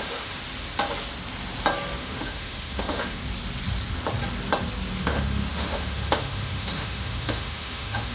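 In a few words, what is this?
frying food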